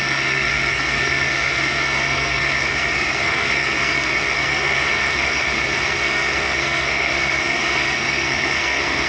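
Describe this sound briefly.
A 1942 Cincinnati universal tool and cutter grinder running steadily, with its thin cutoff wheel set up to saw off carbide. It gives a constant high whine over an even mechanical hum.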